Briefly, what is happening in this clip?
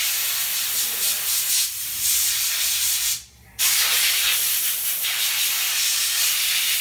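Compressed-air blow gun blowing a loud, steady hiss of air over a metal laryngoscope blade to dry it, driving rinse water out of the crevices around the light.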